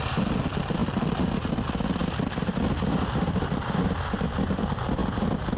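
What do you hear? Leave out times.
Kerala temple-festival fireworks (vedikkettu) going off in a rapid, unbroken barrage, the blasts running together into a dense continuous crackle and boom.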